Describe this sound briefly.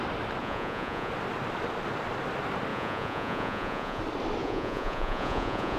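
A fast, full brook rushing over rocks and small falls: a steady, loud hiss of white water.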